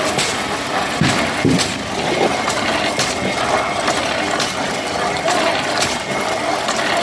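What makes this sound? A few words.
rice pounding machine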